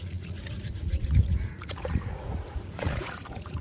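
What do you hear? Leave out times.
Hands squeezing and churning wet, gritty sand slurry in a bowl of water: irregular squelching, sloshing and dribbling with small gritty crackles. A few low thuds as handfuls are pressed and dropped.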